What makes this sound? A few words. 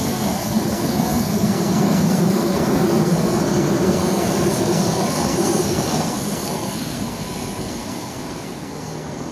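bus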